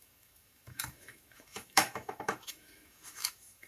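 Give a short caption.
A small piece of sticky tape being cut.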